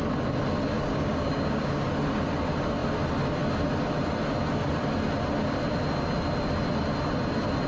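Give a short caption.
Steady cockpit roar of an F-16 fighter jet in flight, its single jet engine and the airflow over the canopy heard from inside the cockpit. A faint high whine sits on top of it.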